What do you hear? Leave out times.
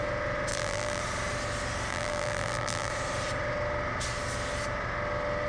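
Gravity-feed automotive paint spray gun spraying paint: a steady hiss of air and atomised paint with a steady whistle in it. The highest part of the hiss drops out briefly several times.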